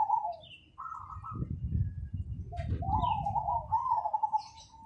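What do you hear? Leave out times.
Zebra dove (perkutut) cooing: a string of rhythmic rolling coo phrases.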